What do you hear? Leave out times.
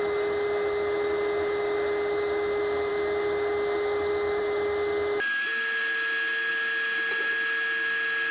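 Sandblast cabinet gun blasting paint off a pressed-steel toy loader part.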